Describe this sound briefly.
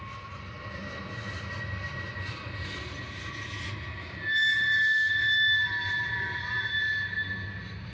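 Freight train's covered hopper cars rolling past, with a steady low rumble and wheels squealing in long, high held tones that come and go.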